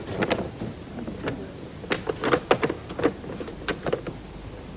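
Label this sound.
puppets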